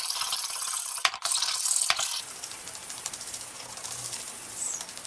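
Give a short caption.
Hand sanding of a maple axe handle.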